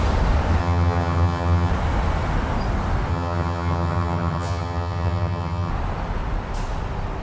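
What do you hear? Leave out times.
City street traffic.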